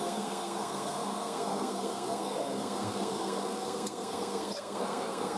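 Steady hiss of steam with a low hum in the cab of a BR Standard Class 5 steam locomotive; two faint clicks come midway.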